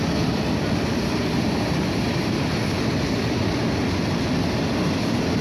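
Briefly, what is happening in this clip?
Freight train cars rolling past.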